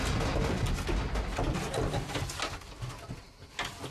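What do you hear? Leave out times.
Hammering on a wooden door frame, in bursts of sharp knocks.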